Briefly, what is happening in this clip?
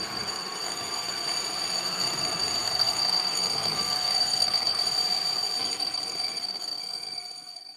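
Polish EP07 electric locomotive hauling a passenger train as it approaches, its rumble growing steadily louder.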